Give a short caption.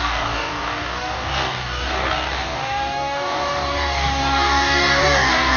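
SAB Goblin 700 nitro RC helicopter in flight: the glow engine and rotor hum as one steady pitched drone. The pitch dips and recovers a little as the helicopter is flown, while the Maxx governor holds the head speed.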